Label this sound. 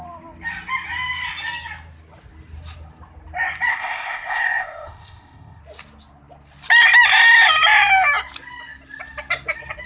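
rooster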